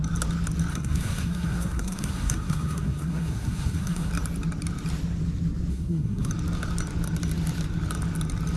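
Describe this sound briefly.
A steady low mechanical hum over a bed of low rumble, with light scattered clicks and rattles.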